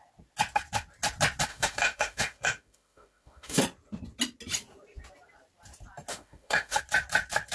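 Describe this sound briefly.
Knife chopping food on a cutting board in quick runs of strokes with short pauses between runs.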